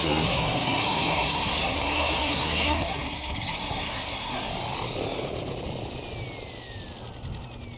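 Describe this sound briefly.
Gaui X5 electric RC helicopter's main rotor and motor whine steadily in flight.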